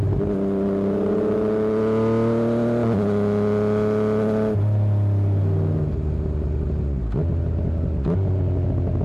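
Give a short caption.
Yamaha MT-09's three-cylinder engine through an Akrapovic exhaust, heard from the rider's seat. It holds steady revs.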